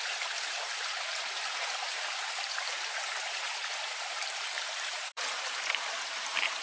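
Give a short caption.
Water rushing steadily through a breach in a small mud dam and spilling into a shallow pool, like a small stream.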